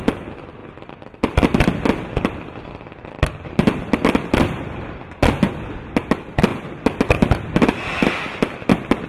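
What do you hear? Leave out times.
Fireworks display.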